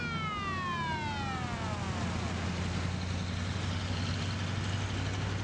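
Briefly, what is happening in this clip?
Old fire engines driving slowly past one after another, their engines running with pitch rising in steps as they pull along.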